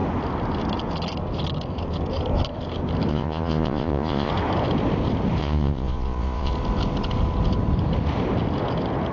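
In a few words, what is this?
outboard motor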